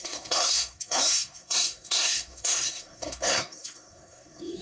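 A metal ladle scraping and knocking inside a steel kadhai, about two strokes a second, as cooked, mashed greens are scooped out. It stops about three and a half seconds in.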